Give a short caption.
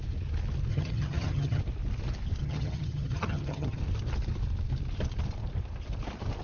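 Mountain bike descending a rough forest trail: heavy wind rumble on the camera microphone, with frequent sharp knocks and rattles as the bike hits roots and rocks.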